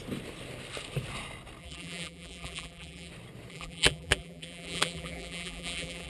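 Handling noise from a fishing landing net and clothing rubbing and scraping against the camera, with two sharp knocks close together about three and a half seconds in and a third a second later.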